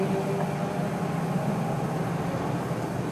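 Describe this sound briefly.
Mazda RX-8's twin-rotor rotary engine idling steadily, heard from inside the cabin.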